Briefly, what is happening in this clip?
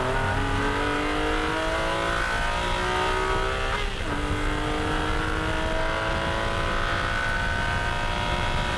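BMW E46 M3's 3.2-litre S54 inline-six under full throttle, heard from inside the cabin.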